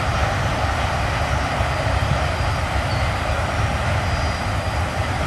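Distant freight train of autorack cars rolling past, a steady low rumble with no breaks.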